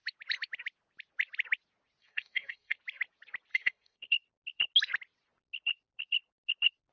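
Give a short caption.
Common quail calling: a fast, nearly unbroken run of short high chirps.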